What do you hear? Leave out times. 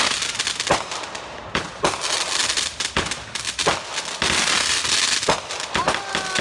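Aerial fireworks going off one after another: sharp bangs of shells launching and bursting, with crackling and hissing in between.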